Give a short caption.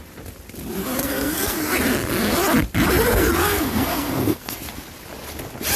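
Tent door zipper being run open in several strokes, with the tent's nylon fabric rustling between them.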